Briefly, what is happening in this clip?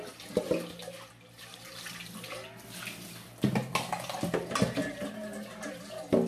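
Tap water running into a stainless steel sink while pots are rinsed under it, with several sharp clanks as the metal pots and lids knock against the sink and each other.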